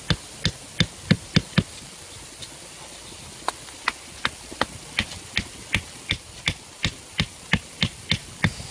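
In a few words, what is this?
stake driving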